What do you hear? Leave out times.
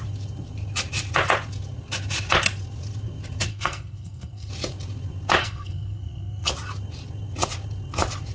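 Small kitchen knife cutting an apple into pieces on a plastic cutting board.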